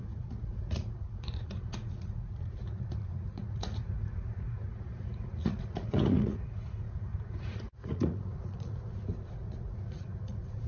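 Handling noises of plastic glue bottles and glass bowls on a foam mat: scattered light clicks and taps over a steady low hum. There is one louder thump about six seconds in and a smaller one about two seconds later.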